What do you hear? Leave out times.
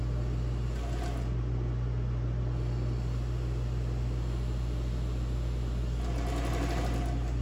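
Industrial sewing machine running steadily as it stitches fabric, with a constant low motor hum.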